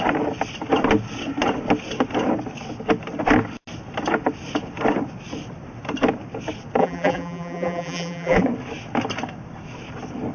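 Sewer inspection camera's push cable being fed by hand into a three-inch ABS cleanout: irregular clicks and knocks over a low rustling, with sharper knocks about three seconds in and again near the end.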